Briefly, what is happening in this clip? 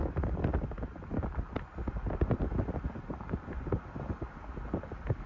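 Gusty wind buffeting the microphone, loud and uneven.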